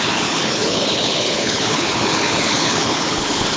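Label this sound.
electric blower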